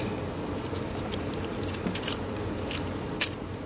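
Small plastic clicks and rubbing as fingers work at a stiff snap-in foot piece on a B-Daman Crossfire Strike Cobra toy, trying to pull it out; a sharper click comes a little over three seconds in.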